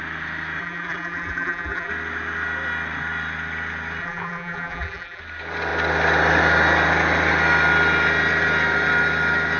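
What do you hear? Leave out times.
Rural King RK24 compact tractor's diesel engine running steadily as it drives, pulling a pine straw rake through brush.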